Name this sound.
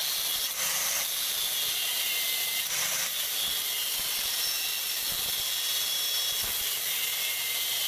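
angle grinder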